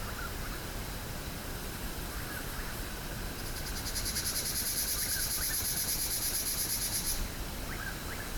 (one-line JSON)
{"title": "night sounds: Pedernales State Park, Johnson City, Texas - night sounds: Pedernales State Park", "date": "2012-05-18 23:13:00", "description": "Pedernales: My favorite primitive camping spot and site of MANY good times. Wind, leaves, cicadas, frogs, Whippoorwills. other bugs..\nTascam DR100 MK-2 internal cardiods", "latitude": "30.30", "longitude": "-98.23", "altitude": "271", "timezone": "America/Chicago"}